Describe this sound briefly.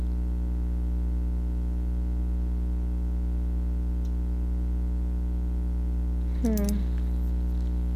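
Steady electrical hum with a stack of overtones, unchanging throughout.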